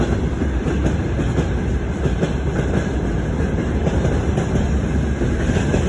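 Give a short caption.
Freight train wagons rolling past, a steady heavy rumble with wheels clacking on the rails.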